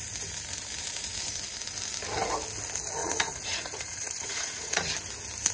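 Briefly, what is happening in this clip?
Steak pieces and scrambled eggs sizzling in a nonstick frying pan while a spatula stirs them, with a steady hiss and a few sharp clicks of the spatula against the pan.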